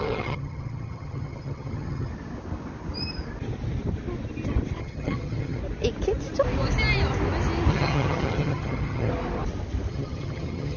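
Street ambience with wind buffeting the microphone, a low rumble of traffic, and brief snatches of people's voices, loudest between about 6.5 and 8.5 seconds in. The sound changes abruptly a few times as the shots cut.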